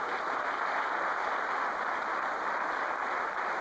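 Theatre audience applauding steadily, with some laughter.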